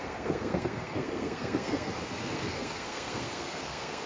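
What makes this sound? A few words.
wind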